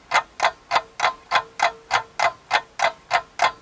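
Sharp, evenly spaced ticking like a clock or timer, a little over three ticks a second, with a faint steady tone under the middle part.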